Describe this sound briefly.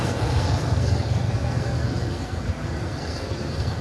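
Steady low rumble of outdoor city background noise, like distant traffic and wind on the microphone, with faint short high chirps scattered throughout.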